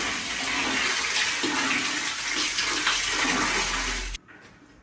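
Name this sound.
pouring water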